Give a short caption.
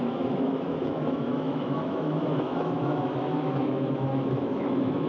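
DTM GT3 race car engines running, a loud, steady sound of several pitches held throughout, without distinct single pass-bys.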